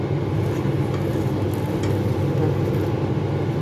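Egg omelette softly sizzling in a frying pan over a steady low hum, with a few light touches of a spatula on the omelette as it starts cutting it.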